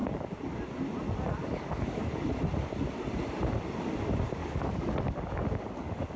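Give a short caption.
Passenger train running, heard at an open carriage window: wind buffeting the microphone over the steady rumble and clatter of the wheels on the rails.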